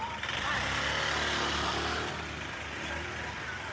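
A car driving past at close range: engine hum and tyre noise build, peak about midway and fade away.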